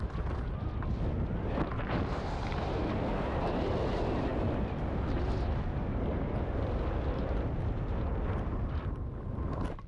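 Wind buffeting a point-of-view camera's microphone during a fast ski descent, with skis scraping and hissing over tracked snow. A steady loud rumble with scattered crackles that drops off briefly near the end.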